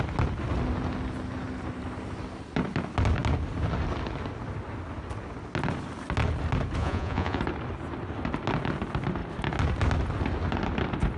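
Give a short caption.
Aerial firework shells bursting in a dense, rapid barrage of sharp bangs over a constant rumble of reports.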